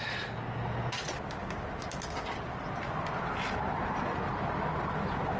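Steady low hum of an idling car engine under outdoor background noise, with a few light sharp clicks between about one and two and a half seconds in.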